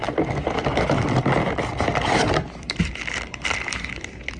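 Crinkling and rustling of packaging as a Panini Select basketball mega box is opened and its card packs are pulled out. Dense crackling for the first couple of seconds, then thinning to scattered light ticks.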